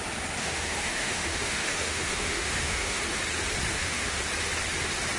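Steady rush of a small waterfall and a shallow creek running over rocks.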